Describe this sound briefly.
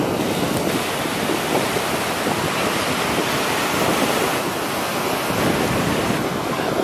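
Sea surf breaking and washing onto a sandy beach, mixed with wind buffeting the microphone.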